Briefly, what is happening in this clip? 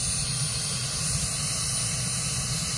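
Turbine helicopter running on the ground during engine start-up: a steady, loud jet-like rushing hiss with a thin, high-pitched turbine whine held level throughout.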